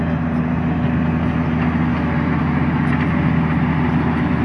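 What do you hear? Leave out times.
Diesel engine of a Hamm 311D padfoot vibratory roller working close by, running steadily with a low, even drone.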